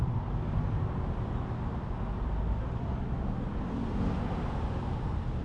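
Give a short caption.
City street traffic heard from a moving bicycle: a steady rumble of cars.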